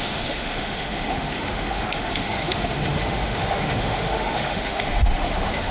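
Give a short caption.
Underwater sound through a dive camera's housing: a steady muffled rush of water and a scuba diver's bubbles, swelling and fading in slow cycles.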